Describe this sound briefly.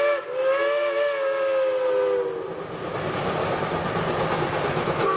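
Shay geared steam locomotives blowing their chime steam whistles: long blasts of several tones together, wavering in pitch where the whistle is worked.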